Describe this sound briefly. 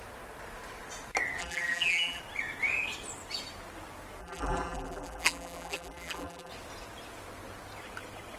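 Small birds chirping in short, quick phrases, in two bouts, over a steady low background hum. A few sharp clicks and two brief rushes of noise come in between.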